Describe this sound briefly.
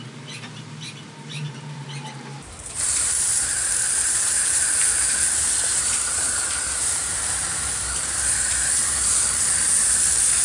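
Hand work on a small compressor pump: brush scrubbing in cleaning liquid.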